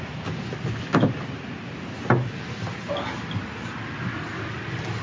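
Knocks and bumps of a wooden sleeping platform of plywood and slats in a pickup bed as a person shifts and lies down on it: two sharper knocks about a second and a half and two seconds in, with fainter ones between, over steady low background noise.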